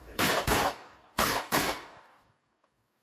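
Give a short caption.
Pistol shots fired in quick pairs.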